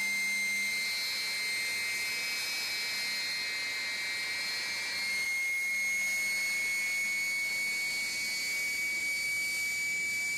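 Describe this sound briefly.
Fouga Magister's twin Turbomeca Marboré turbojets running loud with a steady high whine as the aircraft taxis.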